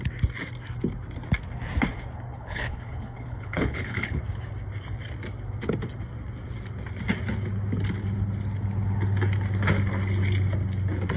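Sporadic cardboard crackles and rustles as a dog noses and tears into a box of kibble, with a low hum swelling for a few seconds midway.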